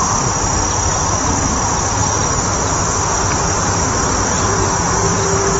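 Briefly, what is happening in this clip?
Outdoor insect chorus.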